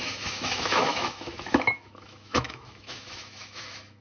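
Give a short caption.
Kitchen food-preparation handling.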